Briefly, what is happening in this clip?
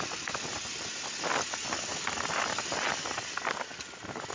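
Motorcycle running as it rides along a street, with road noise and scattered knocks and rattles.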